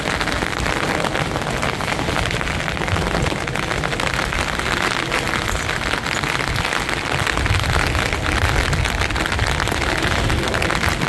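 Heavy rain falling steadily, with many separate drops ticking close by.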